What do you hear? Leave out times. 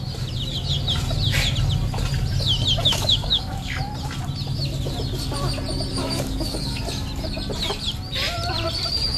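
Red junglefowl clucking and calling over a constant chorus of high, rapid chirping.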